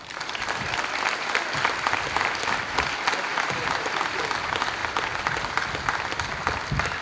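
Large audience applauding, many hands clapping together; the applause builds up just after the start and then holds steady.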